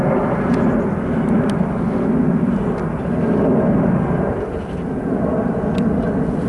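Four Rolls-Royce Trent 970 turbofans of an Airbus A380-841 running at climb power as the airliner climbs overhead after takeoff. It is a loud, steady jet rumble that swells and eases gently, with a faint steady hum in it.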